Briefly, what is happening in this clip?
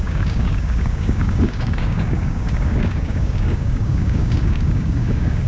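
Wind buffeting the microphone of a camera moving fast down a dirt trail, a steady low rumble, with light crunching and rattling from bike tyres and frame over the packed dirt and pine needles.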